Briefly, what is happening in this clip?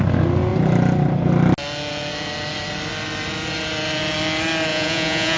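Quad bike engines revving, the pitch rising and falling.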